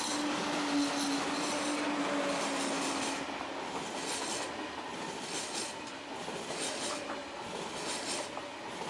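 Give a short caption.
A pair of coupled TGV Atlantique high-speed trainsets passing at speed.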